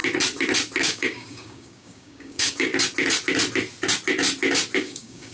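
Finger-pump spray bottle of leave-in hair product misting onto wet hair in quick puffs, about three a second. The puffs come in runs, with a pause of about a second between them.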